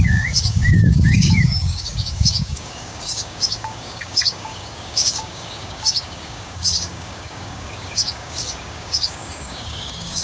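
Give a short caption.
Wild birds calling and singing.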